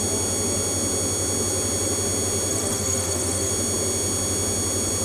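Steady drone of a Diamond light aircraft's piston engine and propeller, heard inside the cockpit in flight, with a steady high whine over it.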